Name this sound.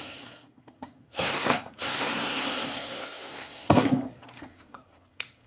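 cordless drill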